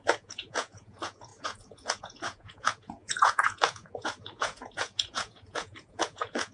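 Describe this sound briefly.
Close-miked chewing of crisp stuffed cucumber kimchi and spicy stir-fried noodles.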